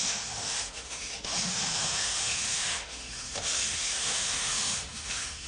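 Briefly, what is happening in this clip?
Repeated rubbing, scraping strokes of a hand tuning tool worked back and forth along a ski clamped in a vise, with brief breaks between strokes.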